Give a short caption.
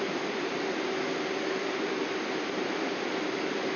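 An R62A New York City subway train standing at the platform with its doors open, running as a steady rush of air-conditioning and equipment noise with a constant low hum.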